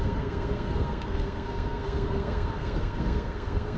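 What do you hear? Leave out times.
Steady low rumble of wind on the microphone and street traffic, as heard while riding a bicycle through the city, with a faint steady hum and a few light clicks.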